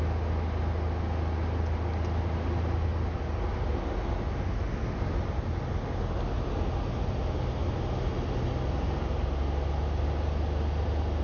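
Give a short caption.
Cessna 182's engine and propeller droning steadily, heard inside the cockpit on a landing approach.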